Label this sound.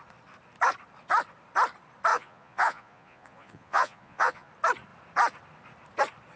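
dog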